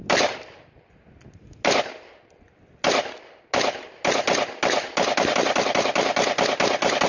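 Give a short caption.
Rifle fired from a shooting bench.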